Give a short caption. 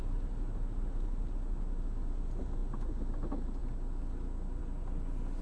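Car driving in stop-and-go traffic on a wet road, heard from inside the cabin: steady engine and tyre rumble.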